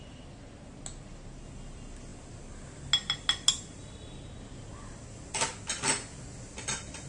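A metal spoon clinking against a glass bowl as paste is tapped off it: a quick group of taps about three seconds in, and another about five seconds in.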